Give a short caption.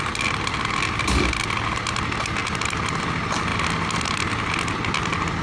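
Diesel engine of a porta-potty pump truck, a Cummins B6.7, running steadily with a low hum and a steady whine above it. Sharp irregular clicks of a cane tip tapping on concrete sidewalk come through over it.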